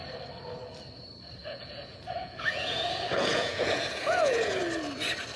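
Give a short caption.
Traxxas 4x4 Slash RC car driving over a homemade ramp.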